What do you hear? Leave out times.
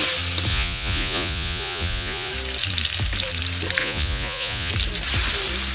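Chicken, onion and carrot strips sizzling in a hot metal wok while a metal spatula stirs and scrapes them, with frequent sharp scraping ticks.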